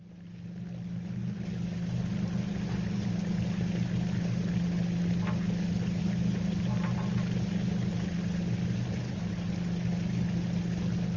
ERM fieldwork -Ohakvere settebassein 1
pumped mine water drains emptying into the basin
Ida-Virumaa, Estonia, 5 July 2010, 12:32